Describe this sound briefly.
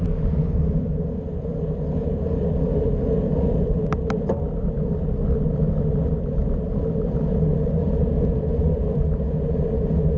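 Steady road rumble of bicycle tyres rolling fast down an asphalt descent, mixed with wind buffeting and road vibration picked up through the bike-mounted camera. A few sharp clicks and rattles come through now and then.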